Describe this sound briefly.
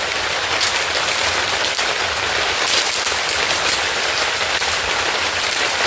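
Fish frying in a wok over a wood fire, a steady sizzle, with the spatula scraping and clicking against the pan now and then.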